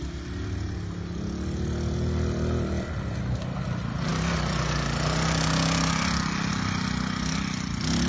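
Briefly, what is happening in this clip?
Dune buggy engine running as the buggy drives around a dirt field.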